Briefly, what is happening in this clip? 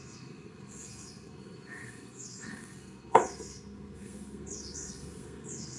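A small bird chirping repeatedly in short, high, falling notes.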